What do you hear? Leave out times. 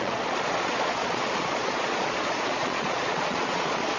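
Shallow stream running fast over rocks: a steady, even rush of water.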